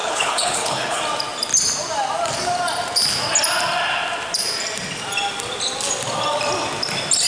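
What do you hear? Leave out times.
Basketball game in a large sports hall: the ball bouncing on the court floor among players' shouts and calls, with the echo of the hall.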